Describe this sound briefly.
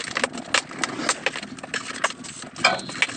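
Scattered clicks, taps and rubbing of plastic trim and fasteners being handled and pushed back into place in a vehicle's wheel well.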